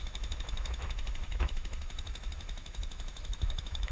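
Wind buffeting an action camera's microphone, an unsteady low rumble, with a faint fast ticking over it.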